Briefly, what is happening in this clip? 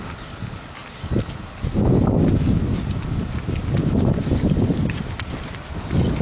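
Hoofbeats of a paint mare moving along the rail of a soft dirt arena: dull, repeated thuds.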